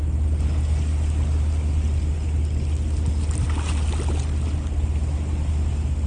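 Cargo ship's engines running with a steady low drone as the ship comes in to the pier.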